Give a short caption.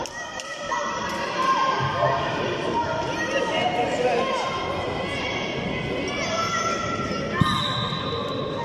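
Greco-Roman wrestling bout in a large sports hall: voices shouting over the mat throughout, with scattered thuds and knocks.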